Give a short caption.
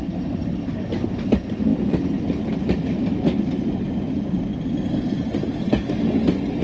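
Class 31 diesel locomotive with its English Electric V12 engine, growing louder as it approaches and passes at speed.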